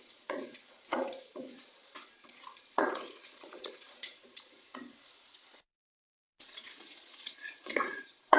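A wooden spoon stirring and scraping whole spices around a metal karahi in hot oil, a string of short strokes over a faint sizzle: the whole spices being crackled in the oil as the first tempering step. The sound drops out briefly about six seconds in.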